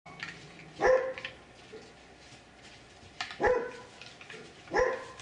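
An animal barking three times: short, sharp barks a couple of seconds apart.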